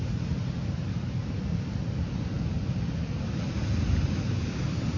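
Sea surf washing and breaking against the rocks, mixed with wind buffeting the microphone; the surf grows a little louder about three and a half seconds in.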